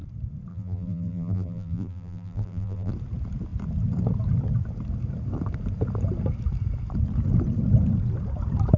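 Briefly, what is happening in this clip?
Underwater low rumble of water moving around the camera, broken by irregular sharp clicks and crunches: a parrotfish biting and scraping coral with its beak.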